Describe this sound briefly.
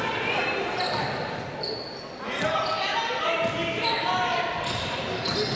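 Basketball bouncing on a hardwood gym floor, with players' and coaches' voices calling out and echoing through the gym.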